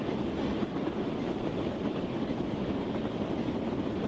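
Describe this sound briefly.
Loaded crude-oil tank cars of a freight train rolling steadily past, the steel wheels running over the rail joints in a continuous clickety-clack.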